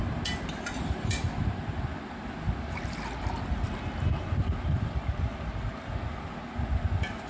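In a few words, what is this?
juice pouring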